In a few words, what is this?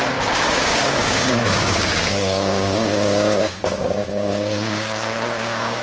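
race car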